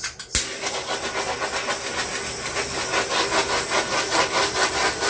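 A handheld electric air blower switches on with a click about half a second in, then runs with a steady rushing hiss that pulses a few times a second.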